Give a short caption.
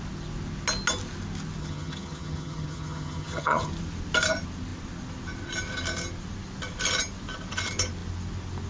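A hand tool scrubbed rapidly back and forth over stick-welded steel beads, cleaning the welds.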